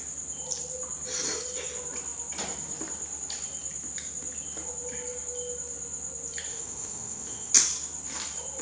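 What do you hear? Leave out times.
A continuous high-pitched cricket trill runs under quiet eating: soft chewing of instant noodles and bok choy, with a few sharp clicks of plastic chopsticks against the plastic bowl.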